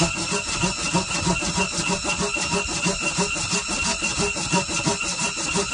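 Hand saw cutting through wood with quick, even strokes, about four a second.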